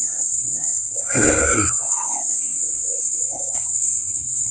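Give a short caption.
Crickets trilling in a steady, high continuous tone.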